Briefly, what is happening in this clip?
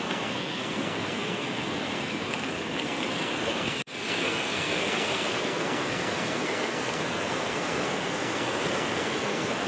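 Swift mountain river rushing over rocks and rapids: a loud, steady rush of water.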